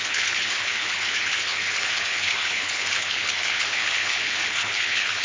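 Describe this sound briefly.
Märklin HO model freight train rolling along the track: a steady hiss of wheels on rails with light clicking.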